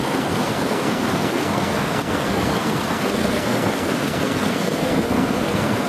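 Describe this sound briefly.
Small forest stream running over the path, a steady rushing of water close by.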